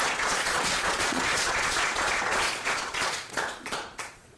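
Applause from a small seated group: many hands clapping together. It thins to a few last claps and stops about four seconds in.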